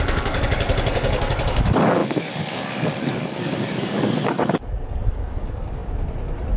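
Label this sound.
road traffic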